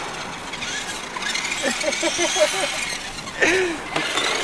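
Small electric motor of a toy RC car whining faintly and unevenly, rising and falling in pitch, as the car's wheels spin in the air. A man laughs about one and a half seconds in, and there is a single sharp click near the end.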